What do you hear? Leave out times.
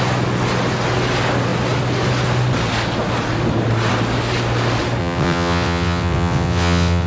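Water rushing and splashing as boats move fast through choppy sea, in repeated surges, with wind buffeting the microphone.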